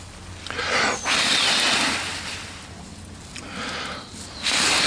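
A person blowing hard in three long puffs, the second fainter than the other two, the last starting near the end.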